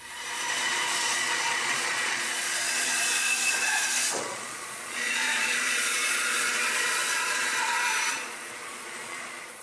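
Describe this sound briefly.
Bandsaw cutting through a hardwood board.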